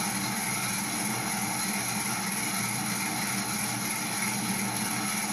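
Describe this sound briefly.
Small electric-motor-driven rotating machine test rig running steadily: a constant hum with several steady whining tones, some of them high-pitched.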